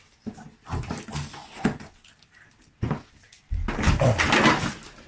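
A few light knocks, then loud scuffing and rustling from about two-thirds of the way in as a child scrambles across carpet close by.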